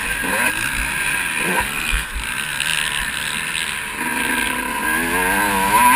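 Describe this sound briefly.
Kawasaki KX125 two-stroke motocross bike being ridden hard on a dirt track, its engine revving up and dropping back again and again as the throttle is worked, with a few low thumps from the bumps.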